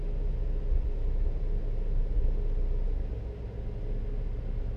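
Low, steady rumble with a faint hum and light hiss, with no distinct events.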